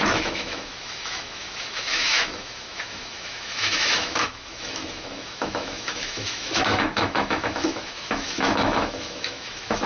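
A cat pawing at a toilet paper roll on a metal stand holder, the roll turning on its spindle and the paper rustling as it pulls off, in several short bursts, the loudest two about six and a half and eight and a half seconds in.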